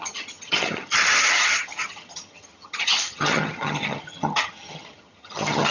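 A pet dog being let out through the back door: several short noisy bursts, the loudest about a second in.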